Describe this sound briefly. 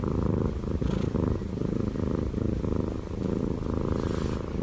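A domestic cat purring steadily while being stroked, the purr swelling and easing in a regular rhythm with its breathing.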